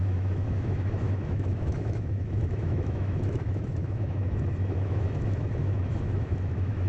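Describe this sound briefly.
ATV engine running steadily under way, a continuous drone.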